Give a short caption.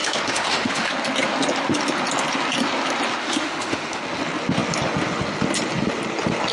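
Hornby OO gauge Class 51XX Large Prairie model locomotive running on track with a train of hopper wagons: a steady motor whirr over many irregular clicks from the wheels rolling over the rails.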